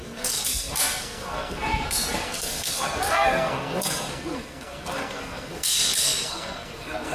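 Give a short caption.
Steel training swords clashing during a fencing exchange: a string of sharp metallic clashes and rings, several in quick pairs, with voices between them.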